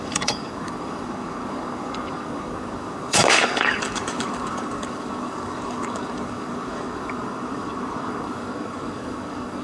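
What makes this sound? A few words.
air rifle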